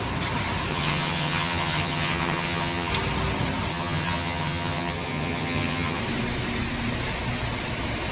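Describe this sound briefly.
Ready-mix concrete mixer truck running steadily, its drum turning as it discharges concrete down the chute.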